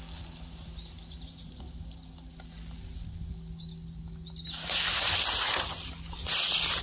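Rustling in dry grass: a few loud, scratchy bursts starting about halfway through, over a steady low hum, with a few faint high chirps in the first half.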